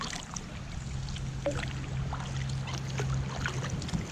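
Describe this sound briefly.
Kayak paddling on a calm river: water dripping and trickling off the paddle blades in many small ticks and splashes, over low wind noise on the microphone.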